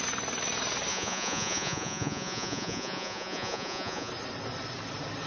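Sikorsky S-64 Skycrane firefighting helicopter flying close overhead: steady rotor and turbine noise with a thin high whine that drifts slowly down in pitch.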